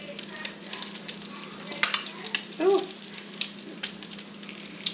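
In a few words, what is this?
frying food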